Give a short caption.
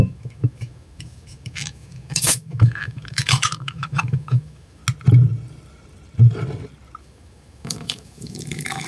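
A can of cherry vanilla cola being handled and opened: a run of clicks and taps.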